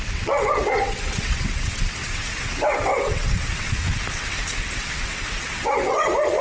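Steady rain falling, with a dog barking in four short bouts over it.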